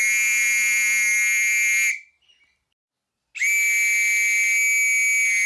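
Metal whistle blown in two long, steady, high-pitched blasts with no trill. The first lasts about two seconds; after a short gap the second lasts nearly three.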